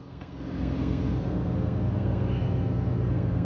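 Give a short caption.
Engine running steadily.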